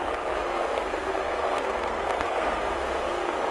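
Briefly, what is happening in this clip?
Steady cabin noise of a vehicle driving at road speed, its engine and tyres on wet pavement.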